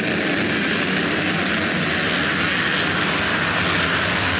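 Many motocross dirt bikes running together at high revs, their engines blending into one loud, steady engine noise.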